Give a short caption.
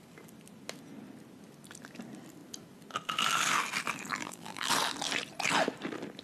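Close-miked crunching of crispy breaded fried onion rings being bitten and chewed.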